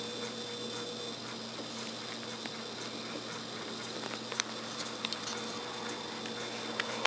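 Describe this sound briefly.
A kitten scrabbles and bats at a string on a bedspread, making light rustles and scattered sharp taps.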